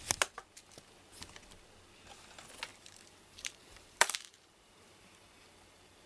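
A handful of short, sharp clicks and knocks at uneven gaps. The loudest is a quick double knock about four seconds in, followed by a low steady background.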